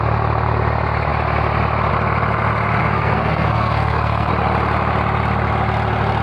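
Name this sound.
engine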